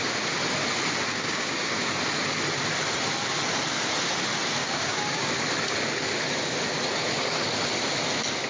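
Mountain stream rushing steadily as it cascades over boulders, an even, unbroken sound of falling water that eases slightly near the end.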